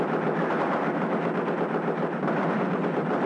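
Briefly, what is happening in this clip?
Machine-gun fire.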